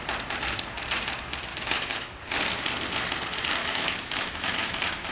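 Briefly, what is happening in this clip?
Dense, rapid crackling of many Chinese New Year firecrackers going off at once in the streets below.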